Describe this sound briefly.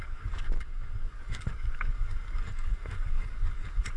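Mountain bike riding fast along a dirt forest singletrack, with wind buffeting the microphone as a steady rumble. Scattered sharp clicks and rattles come from the bike over the rough trail.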